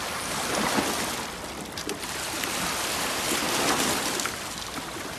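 Columbia River water washing and lapping against the shoreline rocks, a steady rushing noise that swells a little now and then.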